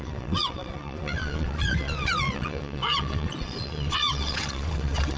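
A flock of gulls calling in a string of short, overlapping cries, some bending down in pitch, as they wheel over the water, with a low steady rumble underneath.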